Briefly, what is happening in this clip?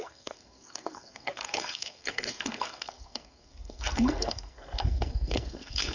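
Irregular sloshing and splashing of shallow muddy water, with sharp clicks and knocks, as a wooden stick is jabbed into the mud and sticks from a beaver dam are pulled out of the water.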